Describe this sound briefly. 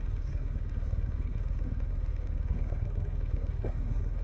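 A motorcycle engine running steadily under a constant low rumble.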